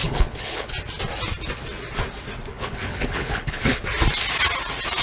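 Cardboard mailer being opened by hand: faint rustling and scraping of cardboard with small taps and clicks, a louder rustle near the end.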